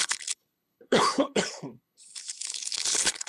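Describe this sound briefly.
Foil trading-card pack wrapper being torn open and crinkled by hand, in two stretches of crackling.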